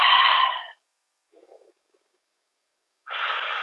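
A woman's audible breathing close to the microphone: a breath fades out about a second in, and another breath starts near the end.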